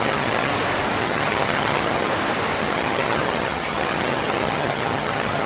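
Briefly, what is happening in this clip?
Storm runoff rushing down a concrete flood-control wash, churning white where it spills out from under a bridge. A steady, even rush of water with no let-up.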